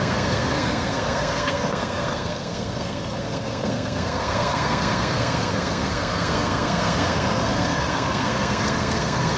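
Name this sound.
crane engine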